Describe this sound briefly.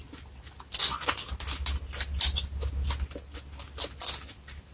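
Shells of boiled seafood being cracked and peeled by hand: faint, irregular crackles and sharp snaps, a few of them louder.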